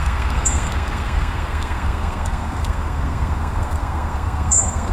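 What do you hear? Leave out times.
Water splashing and sloshing at the bank as a hooked roach is drawn in to the landing net, over a steady low rumble. A few short high chirps sound here and there.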